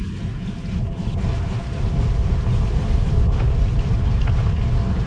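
Wind rumbling on the microphone of a road bike in motion. It dips a little about half a second in, then holds steady.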